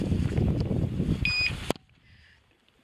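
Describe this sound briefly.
Hunting dog's beeper collar in point mode.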